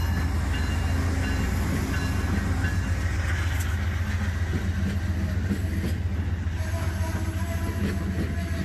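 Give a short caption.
Amtrak passenger train led by a GE P42DC diesel locomotive approaching and passing.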